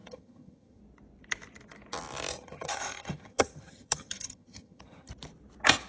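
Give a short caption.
Small plastic parts of a 1/18-scale Traxxas TRX-4M Land Rover Defender body and light kit being handled and fitted: scattered clicks, taps and short scrapes in bursts with quiet gaps.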